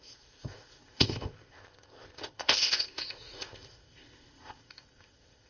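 Knocks and a rattling clatter from wooden cabin panels being handled. There is a clatter about a second in and a louder, longer rattle at about two and a half to three seconds, then a few lighter knocks, all over a faint steady hum.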